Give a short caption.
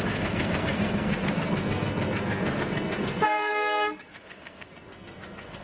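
Diesel locomotive hauling a double-stack container train.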